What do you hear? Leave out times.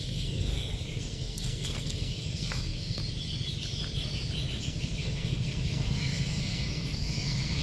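Steady low background hum and high hiss, with faint chirping and a few light clicks.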